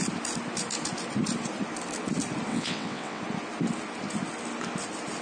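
Small fruit-carving knife slicing and scoring a thin piece of watermelon rind: faint, irregular crisp cuts and scrapes over a low steady hiss.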